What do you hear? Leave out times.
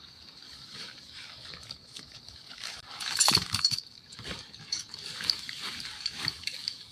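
Rustling and crinkling of a nylon rain poncho as it is pulled off, dropped and wrapped around a backpack.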